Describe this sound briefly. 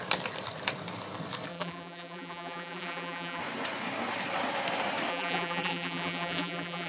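Model train running on the layout's track.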